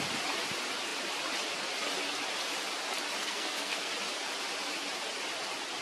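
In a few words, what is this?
ambient noise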